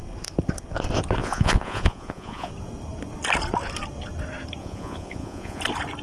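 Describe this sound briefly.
Water sloshing and splashing against the hull of a small outrigger boat.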